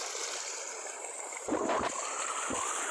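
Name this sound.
water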